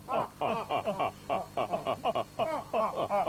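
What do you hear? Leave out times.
A man's voice in a fast run of short syllables, each falling in pitch.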